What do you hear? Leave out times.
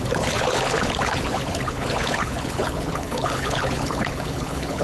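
Running water of a shallow forest stream, gurgling and trickling with scattered clicks and small blips.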